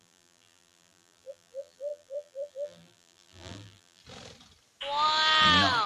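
A dove (alimokon) cooing in a quick run of about seven short low notes. Near the end comes a louder drawn-out animal call that falls in pitch.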